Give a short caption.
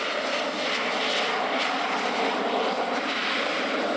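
A Boeing 737-400 airliner's CFM56 jet engines running during the landing roll-out just after touchdown.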